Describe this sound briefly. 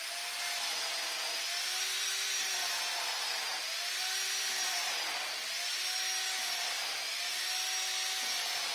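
Cordless drill with a 3/16-inch bit drilling into a wooden board through the holes of a mounting plate.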